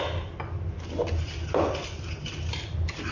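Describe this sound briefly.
Kitchenware clatter as flour is tipped into a mixing bowl and an electric hand mixer's beaters are set into it: scattered light clinks and taps.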